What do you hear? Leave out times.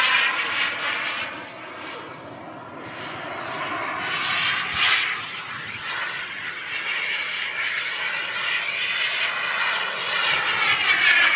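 Small gas turbine of a radio-controlled model jet whining in flight, its pitch falling as it passes. The sound fades.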